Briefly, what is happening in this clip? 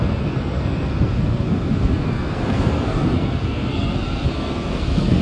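Ocean surf breaking and washing up the sand, with wind buffeting the microphone in a heavy low rumble.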